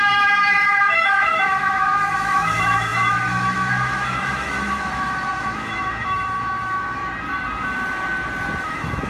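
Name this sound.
siren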